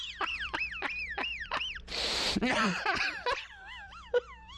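A man laughing uncontrollably: quick, high-pitched bursts of laughter about three a second, broken by a long gasping breath about one and a half seconds in.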